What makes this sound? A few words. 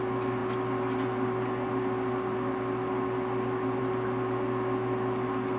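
hum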